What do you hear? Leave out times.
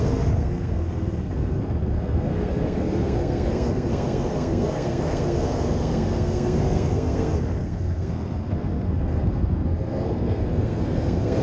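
Crate late model dirt race car's V8 engine at racing speed, heard from inside the car.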